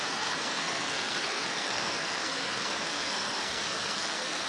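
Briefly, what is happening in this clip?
Heavy downpour and fast-flowing floodwater making a steady, loud rush of water noise.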